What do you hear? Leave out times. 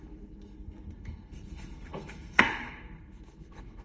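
An orange being peeled or cut with a blade.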